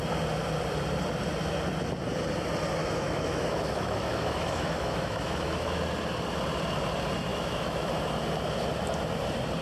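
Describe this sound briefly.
Bobcat S630 skid-steer loader's diesel engine running steadily as the machine drives and turns on gravel.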